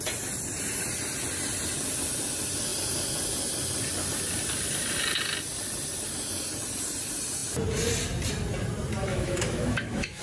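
Steady hissing factory machine noise, then a quick run of about five sharp hammer taps on a ceiling fan motor's metal housing near the end.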